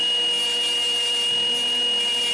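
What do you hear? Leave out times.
Bench buffing machine running with a steady whine and hiss as a silver chain is held against the spinning buffing wheel.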